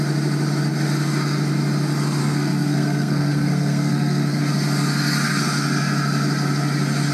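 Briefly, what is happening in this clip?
Road noise inside a car cruising at steady motorway speed: a constant low drone with tyre and wind noise, swelling briefly a few times.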